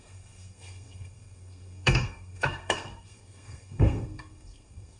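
Glass baking dish knocking against a gas stove's grate as it is handled and set down. There are three quick knocks about two to three seconds in, then the loudest knock about four seconds in with a short ring, over a low steady hum.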